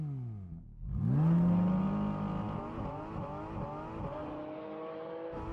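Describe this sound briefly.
Porsche 718 Cayman GT4 RS's naturally aspirated 4.0-litre flat-six under hard acceleration.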